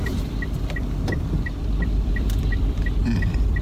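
A car's turn-signal indicator ticking evenly, about three short ticks a second, over the steady low rumble of the car heard from inside the cabin.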